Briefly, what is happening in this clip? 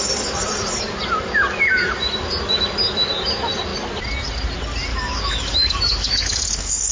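Outdoor ambience of insects buzzing, with a steady high insect drone and birds chirping now and then; a low rumble comes and goes.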